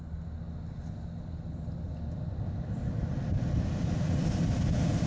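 Low rushing, fluttering air noise inside a pickup truck's cab, growing steadily louder, with a short falling chirp right at the start.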